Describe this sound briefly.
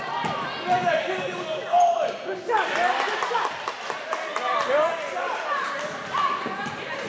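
Basketball game sounds in an echoing gym: the ball being dribbled on a hardwood court amid players' running feet. Voices of players and spectators call out throughout.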